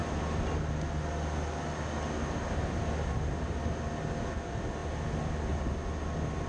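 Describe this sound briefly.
Steady machinery drone: a deep hum with a few faint steady whining tones above it, running without a break.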